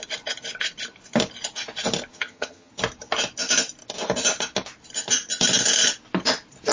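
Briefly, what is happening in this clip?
Small brass and steel ignition-point parts of a Maytag Multi-Motor clinking, rattling and scraping against the aluminium flywheel plate as they are fitted by hand, and a screwdriver scraping as it turns a screw.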